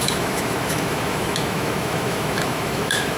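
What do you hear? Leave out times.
A few small, sharp clicks of tiny metal screws, washers and spacers being handled and picked up, over a steady background hiss.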